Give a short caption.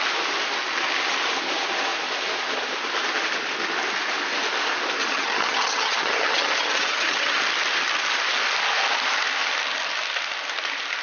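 OO gauge model train running on the layout's track: a steady rattling hiss of metal wheels on rail, flecked with fine clicks.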